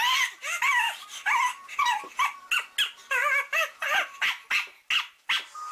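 A boy's voice shrieking in a rapid run of short, high-pitched yelps, about two a second, with no words.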